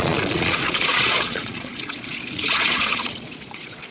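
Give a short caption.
Water pouring and splashing into a plastic basin as wet laundry is wrung out by hand. It comes in three bursts.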